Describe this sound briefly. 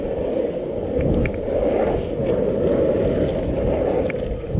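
Longboard wheels rolling on asphalt: a steady rumble that swells and eases as the rider moves.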